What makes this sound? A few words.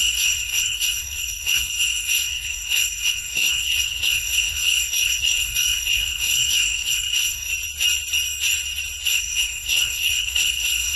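sleigh bells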